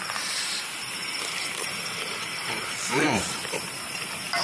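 People chewing mouthfuls of spicy soup, with small mouth clicks and a short voiced murmur about three seconds in, over a steady hiss and a faint high steady tone.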